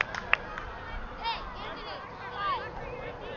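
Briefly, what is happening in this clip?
Emergency-vehicle siren in wail mode.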